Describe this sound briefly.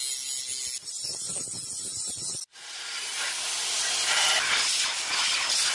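Steel blade being power-ground.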